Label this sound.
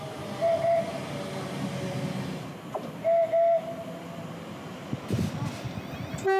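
train horn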